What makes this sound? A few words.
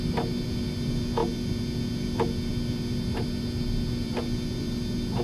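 ticking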